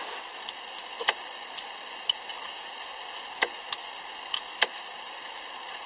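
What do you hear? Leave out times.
Light, irregularly spaced clicks and ticks from a metal Mile Marker hub lock and its small supplied tool being handled, over a steady faint hiss.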